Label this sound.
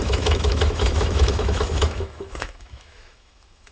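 clicking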